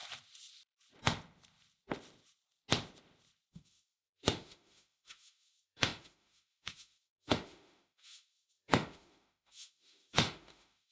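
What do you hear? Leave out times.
Soft bread dough being hand-kneaded by slamming it down onto a bamboo cutting board.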